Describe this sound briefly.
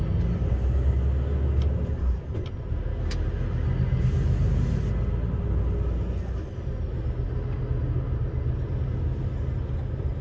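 Vehicle engine running while driving, a steady low rumble.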